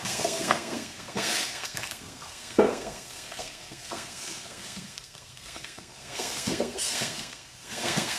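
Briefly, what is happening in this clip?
Packing tape being peeled and plastic protective sheeting rustling and crinkling as a new refrigerator is unwrapped, in irregular bursts with a few sharp knocks.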